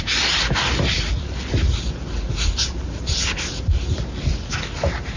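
Microfiber cloth rubbing across an iPad's glass screen in faint, irregular swishing strokes, buffing the screen dry after a wet wipe. There are a couple of light knocks in the second half.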